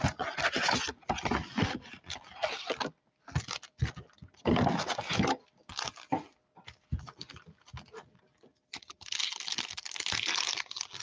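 Foil Panini Prizm trading-card packs and their box packaging crinkling, crackling and being torn open by hand: a run of short crinkles and rustles with brief pauses, with a longer, denser crinkling near the end.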